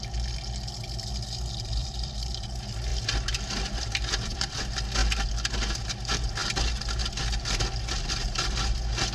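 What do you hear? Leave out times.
Front-loading washing machine heard from inside the drum, through a camera tumbling with the wet laundry: clothes and water churning.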